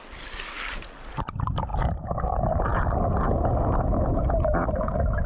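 A mountain brook's flowing water heard from under the surface: after a sharp knock about one and a half seconds in, a loud, muffled, steady rumbling and gurgling with the high end cut away.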